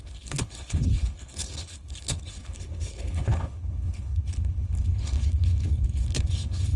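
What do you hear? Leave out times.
Crisp snapping and tearing of bok choy stems and leaves picked by gloved hands, in scattered separate snaps.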